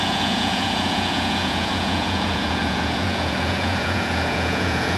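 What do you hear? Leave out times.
Diesel multiple unit pulling out past the platform.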